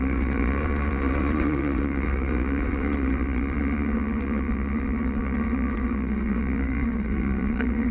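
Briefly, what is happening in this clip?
Yamaha snowmobile engine running under way, its pitch rising and falling again and again as the throttle is worked, over a steady rush of noise.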